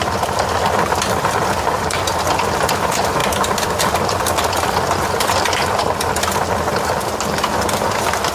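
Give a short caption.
Fire crackling: a steady hiss with many small sharp pops scattered irregularly through it, a few of them louder.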